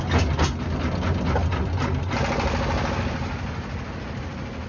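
Changchai L28 diesel engine of a river trawler, just started with a hand crank, running with a heavy low drone. About two seconds in, the sound turns denser and steadier.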